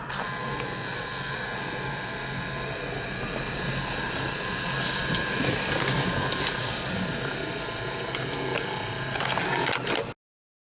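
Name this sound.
ambient noise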